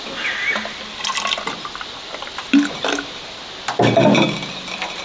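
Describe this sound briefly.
Liquid being poured with glass clinking and scattered knocks.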